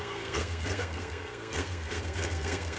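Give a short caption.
Yamaha four-stroke snowmobile engine idling steadily.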